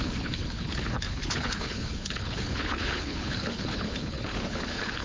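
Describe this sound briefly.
Wind buffeting the microphone of a camera riding on a mountain bike descending a dirt trail, over the rush of the tyres and the rattle of the bike over bumps.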